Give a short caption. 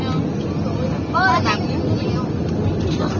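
Several people talking and calling out inside a minibus cabin, over the steady hum of the engine and road noise.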